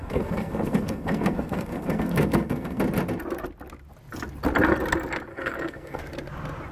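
Rattling and clattering of a wheeled metal cart rolling over paving stones, in two spells with a short break near the middle.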